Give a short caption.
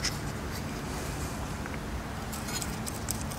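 A brush and a can of vinyl cement being handled while cement is dabbed into rivet holes: faint, scattered light taps and clicks.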